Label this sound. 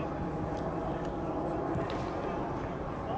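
football kick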